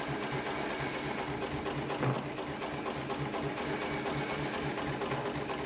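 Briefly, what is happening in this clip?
HIGHTEX 7273PLK automated heavy-duty pattern sewing machine stitching a box pattern through thick nylon safety-harness webbing.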